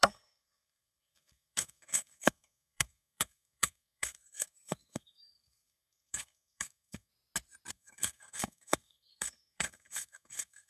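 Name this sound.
chopping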